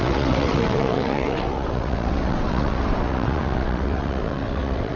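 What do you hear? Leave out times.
Road traffic with a tanker semi-truck's diesel engine running close by.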